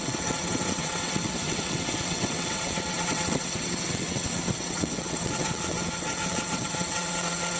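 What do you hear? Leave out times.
775-type spindle motor of a CNC2418 router running at 10,000 rpm, its 1 mm two-flute end mill milling a circle in 2 mm aluminium plate in shallow 0.07 mm passes.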